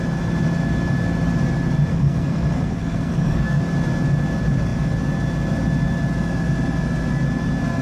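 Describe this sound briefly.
Small Kubota tractor running under load and driving a front-mounted snow blower, heard from inside the cab. It is a steady drone with a constant high whine, and its pitch rises briefly a couple of times.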